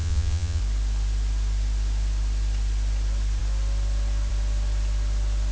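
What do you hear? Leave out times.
Steady electrical mains hum at about 50 Hz and its overtones.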